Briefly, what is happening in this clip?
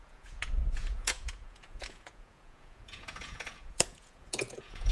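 Hand tools clicking and clinking against metal engine parts while the countershaft sprocket nut is tightened: irregular sharp taps and metallic ticks.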